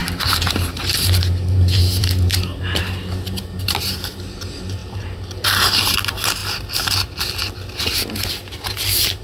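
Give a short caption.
Clear plastic binder pocket pages crinkling and rustling as pages are turned and cards handled, in irregular bursts.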